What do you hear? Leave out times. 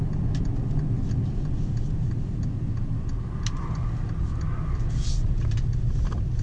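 Car cabin road noise: a steady low rumble of tyres and engine at highway speed.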